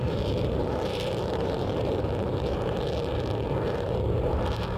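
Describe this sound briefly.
F-16 fighter jet engine.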